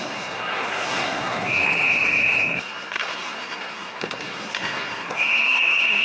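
Ice hockey referee's whistle blown twice: a blast of about a second some one and a half seconds in, and a longer one starting near the end, signalling a stoppage of play. Between them come a couple of sharp clacks over the steady noise of the arena.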